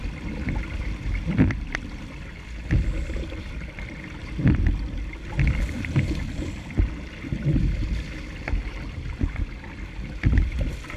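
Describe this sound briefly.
Water rushing and splashing along the hull of a Laser sailing dinghy moving fast through chop.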